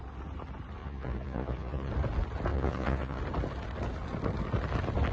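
Car driving on a gravel road: tyre rumble and crunching gravel with wind rushing past the microphone, getting louder about one and a half seconds in.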